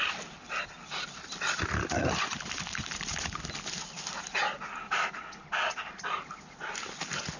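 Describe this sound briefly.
A dog panting and moving about, with scattered rustles and a few low thumps.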